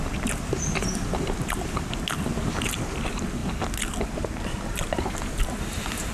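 Close-miked eating of chicken curry: irregular chewing, biting and wet smacking clicks, with no rhythm.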